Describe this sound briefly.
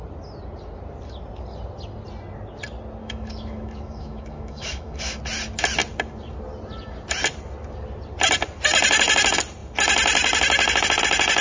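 Cordless drill run in short trigger bursts and longer spells while boring into dead wood.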